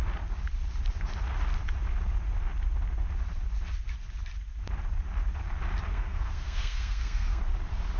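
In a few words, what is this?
wind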